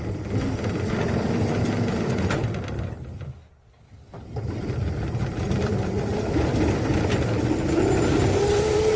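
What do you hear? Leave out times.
A 7½-inch gauge ride-on locomotive's drive running under load as it pushes a plow through heavy, wet snow.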